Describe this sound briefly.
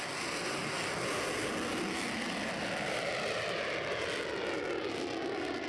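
Boeing F/A-18 Super Hornet's twin jet engines in afterburner on takeoff and climb-out.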